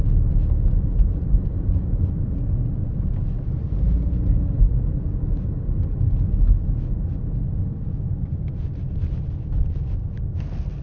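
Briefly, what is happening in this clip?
Inside the cabin of a 2011 Toyota RAV4: its 2.0-litre four-cylinder engine and road noise during brisk driving, a steady low rumble.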